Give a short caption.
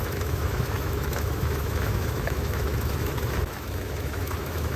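Steady rain falling, a dense patter over a low rumble.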